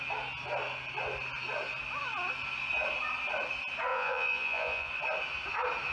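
A litter of puppies whining and yipping in many short, high calls that slide up and down, with louder yelps a little past halfway and again near the end.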